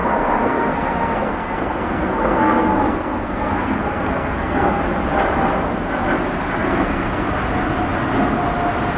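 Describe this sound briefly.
Air Canada Boeing 777-300's twin GE90 turbofans at takeoff power as the jet departs, a loud steady jet noise with a fan whine that slowly falls in pitch as it passes.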